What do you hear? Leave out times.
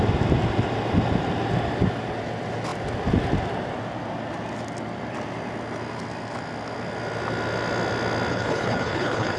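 General Electric 5500 BTU window air conditioner (AHM05LWW1) running: compressor and fan humming steadily. The compressor sounds healthy, and the unit is cooling normally.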